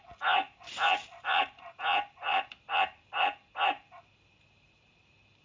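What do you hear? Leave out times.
White's tree frog calling.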